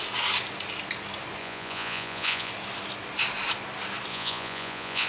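Dry breadcrumbs and sesame seeds rustling and crunching in a plate as fingers press them onto a piece of egg-dipped fish, in several short scratchy bursts.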